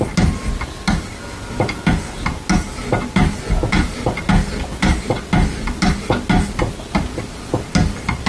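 Abrasive paddles of a Wicked Edge guided sharpener stroked in turn down both sides of a SOG tanto blade clamped in its vise: a quick, even run of short scrapes and clicks, about three a second.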